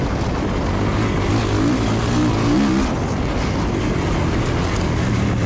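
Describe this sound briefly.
Kawasaki KX450 single-cylinder four-stroke motocross engine at race pace, its pitch rising and falling again and again as the throttle is worked.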